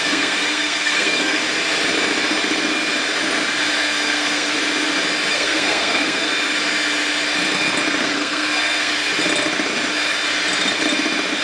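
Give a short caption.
Electric hand mixer running steadily at one speed, its motor whirring as the beaters whisk a thin egg-and-sugar cake batter.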